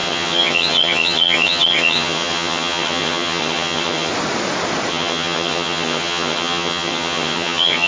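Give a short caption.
Water rushing steadily over a low dam's spillway.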